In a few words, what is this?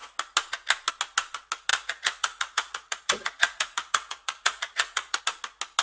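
clicking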